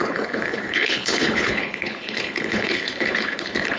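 Ice cubes clinking against a glass tumbler as a long metal bar spoon stirs a drink over ice: a steady run of light, irregular clicks, with a few sharper knocks about a second in and near the end.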